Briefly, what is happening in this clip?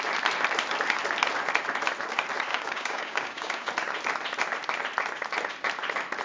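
Audience applauding.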